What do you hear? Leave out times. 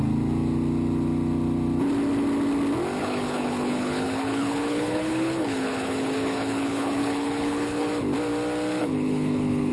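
Super Gas drag car's engine at full throttle through a quarter-mile pass, heard from inside the cockpit. The pitch climbs, drops sharply a few times as the gears change.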